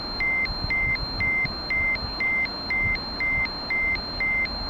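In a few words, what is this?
dosimeter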